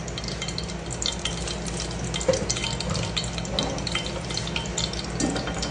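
Oil and melted desi ghee heating in an aluminium pot, giving scattered faint crackles and sizzles over a steady low hum.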